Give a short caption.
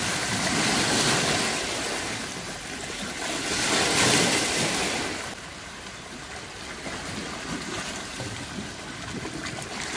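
Sea waves washing onto a rocky shore.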